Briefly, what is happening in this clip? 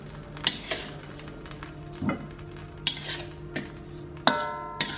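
Metal spatula and tongs scraping and clinking against a metal wok as chicken pieces are turned and basted in spicy sauce, over light sizzling.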